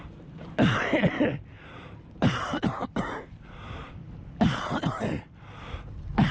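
A man catching his breath after exertion: four loud, rasping, voiced huffs with a cough-like edge, about two seconds apart.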